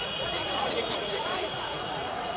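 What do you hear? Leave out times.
Crowd of people talking and calling out over one another, a babble of voices without one clear speaker.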